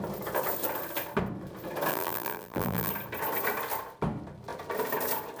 Step Bass Chain 2
For 2021 version of Christmas Carol I recorded my own version of the Marley entrance. The steps are enhanced with a piano note and the chain effect is from an actual tow chain.
carol, christmas, entrance, ghost, marley, steps